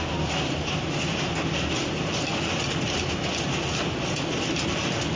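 A hand beating soft, sticky yeasted maida dough in a glass bowl: repeated slaps of the dough against the bowl, about two or three a second.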